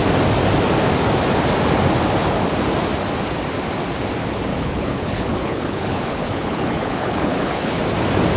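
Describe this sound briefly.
Sea waves breaking and washing over a shore of rounded cobbles and pebbles.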